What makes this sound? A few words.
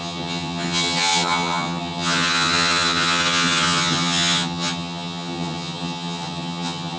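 cordless drill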